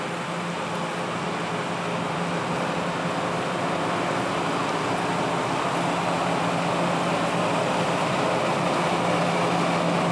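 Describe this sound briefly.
Steady mechanical hum with several held tones over a rushing noise, growing gradually louder.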